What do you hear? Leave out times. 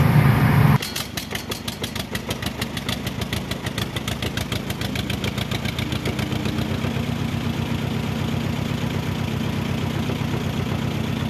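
Old tractor engine running with an even, rapid exhaust beat.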